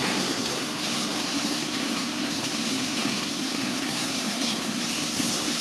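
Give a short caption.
Oyster blade steak sizzling steadily as it fries.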